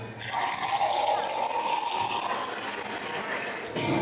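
A loud rushing, gushing noise like water pouring, starting about half a second in and cutting off sharply near the end.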